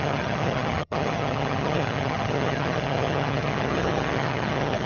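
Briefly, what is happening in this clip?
Diesel Ford Super Duty pickup pulling a weight sled, its engine running hard and loud throughout.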